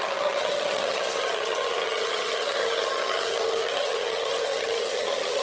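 O-gauge model trains running on three-rail track, their wheels and motors making a steady rolling din. A sustained tone holds from about one and a half seconds in until near the end.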